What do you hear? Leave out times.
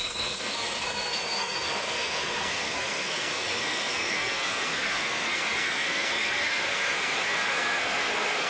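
Military jet engine running on a test stand in an enclosed test cell.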